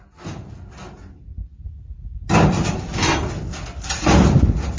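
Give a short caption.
Tools working the sheet-metal wheel well of a steel floor frame.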